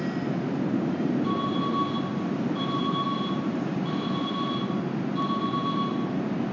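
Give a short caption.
Platform screen doors' warning beeps as the doors close.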